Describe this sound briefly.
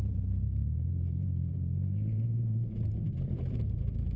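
Off-road truck's engine heard from inside the cab while driving over desert sand.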